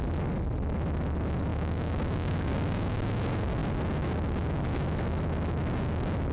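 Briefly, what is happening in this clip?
Yamaha XVS1300 motorcycle's V-twin engine running steadily and loudly while riding, with wind noise over it.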